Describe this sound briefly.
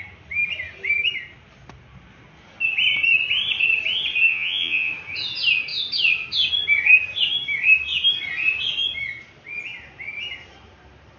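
Bird chirping.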